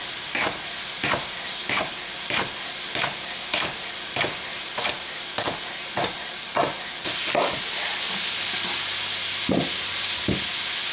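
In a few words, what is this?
knife chopping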